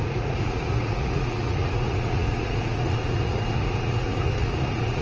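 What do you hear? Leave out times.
Steady machine hum with a thin high whine running alongside it, unchanging throughout.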